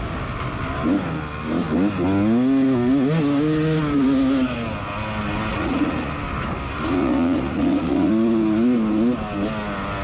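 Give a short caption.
A Yamaha 250cc dirt bike engine revving hard under race riding. Its pitch climbs and drops again and again as the throttle is worked and the gears change.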